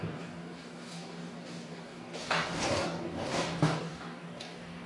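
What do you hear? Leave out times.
Kitchen clatter as things are handled.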